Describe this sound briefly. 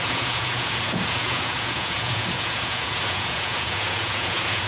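Tomatoes, onion and chilli sizzling steadily in a stainless steel wok.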